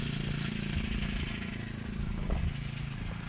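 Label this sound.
go-kart engine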